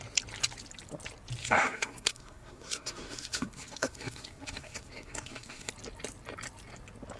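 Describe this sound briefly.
A person slurping long noodles.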